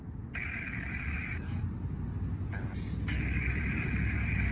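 Spirit-box app on a phone playing choppy bursts of static that switch on and off abruptly, twice for about a second or more, over a steady low rumble.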